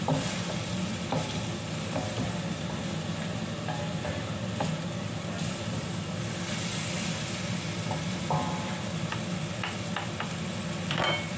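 Noodles sizzling in a wok over a gas flame while a wooden spatula stirs and tosses them, with scattered clicks and knocks of the spatula against the wok. The loudest knock comes near the end, over a steady low hum.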